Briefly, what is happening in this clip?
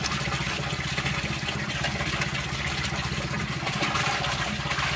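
Water gushing from a plastic pipe into a round concrete tank, splashing into the water already in it, with the steady hum of an engine running underneath.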